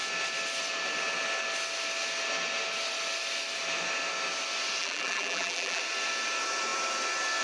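Kent Vortex 15-litre wet-and-dry vacuum cleaner running steadily, a rush of air with a high motor whine, as its extension tube sucks dust off a ceiling fan blade.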